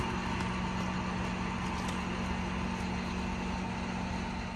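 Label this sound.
truck engine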